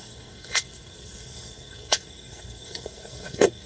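Three short, sharp clicks or knocks, spaced more than a second apart and the last the loudest, from handling a small alcohol stove and its gear while it is being refilled and relit.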